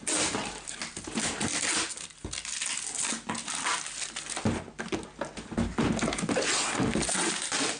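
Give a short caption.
Clear plastic wrap and packing tape crinkling and tearing as it is pulled off cardboard boxes, in irregular crackling bursts, with a few dull knocks of the boxes being moved.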